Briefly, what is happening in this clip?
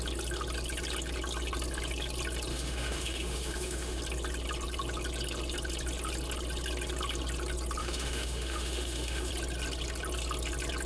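Aquarium water circulating steadily: a continuous trickling, splashing hiss over a low, steady hum.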